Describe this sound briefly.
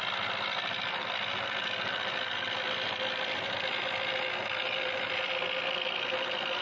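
Wood lathe running steadily while a hand-held turning chisel cuts into the spinning wooden blank: a steady motor hum under the continuous scraping hiss of the cut.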